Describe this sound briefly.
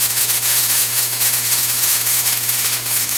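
Thin disposable plastic gloves crinkling and rustling as gloved hands squeeze and roll cooked rice into small balls, with scattered light clicks.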